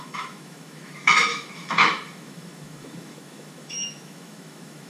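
Kitchenware clattering: a few light clinks, then two loud clattering knocks of dishes and bowls about a second and a half and one and a half seconds in. A short high beep sounds about three and a half seconds in.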